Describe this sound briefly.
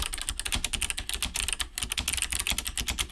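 Steady typing on a Wyse WY-50 terminal keyboard fitted with Kailh BOX Navy clicky switches (click-bar design): a dense, rapid stream of crisp key clicks and keystrokes.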